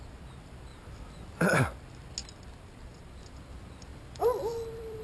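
A man's single short cough or throat-clearing about one and a half seconds in. Near the end, a steady held tone, rising at its start, lasts about a second.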